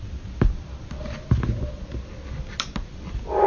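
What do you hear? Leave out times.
A few faint clicks.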